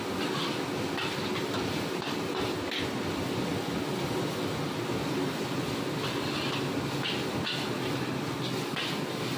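Metal spatula scraping and clattering irregularly against a steel wok as fried noodles are stir-fried, over the steady rushing noise of the wok's gas burner.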